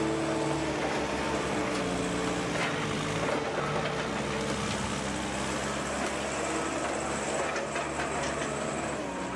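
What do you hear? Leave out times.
Diesel engines of a tractor and a Manitou telehandler running hard on a silage clamp, the engine note rising and falling.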